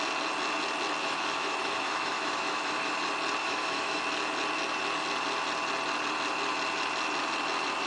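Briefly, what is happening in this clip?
8mm film projector running: a steady mechanical whirr and clatter from its motor and film transport, with a constant high whine over it.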